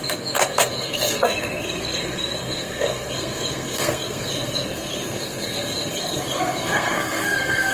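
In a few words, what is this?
rooster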